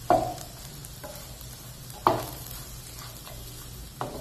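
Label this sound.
spatula stirring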